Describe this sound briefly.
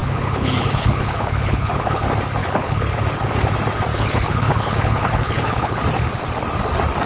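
Yamaha scooter's engine running steadily while being ridden.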